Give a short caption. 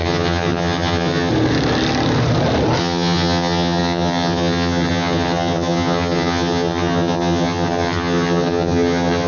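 A field of dirt-track Sportsman modified race cars running laps together, their engines merging into one steady, continuous drone.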